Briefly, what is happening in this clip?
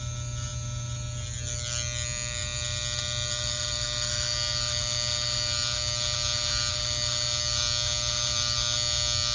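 Electric hair clippers running with a steady buzz while cutting hair close to the head.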